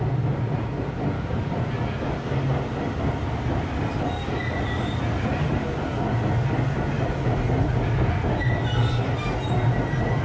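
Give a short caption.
Whitewater rafting ride's raft and ride machinery moving through the water channel.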